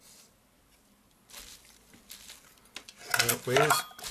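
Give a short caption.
Brass Ansonia clock movement handled and lifted off a wooden stand: a short burst of metallic clatter and knocks.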